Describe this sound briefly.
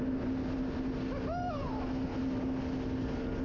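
Jet ski engine running at a steady cruising speed, with wind rushing over the microphone and water spray.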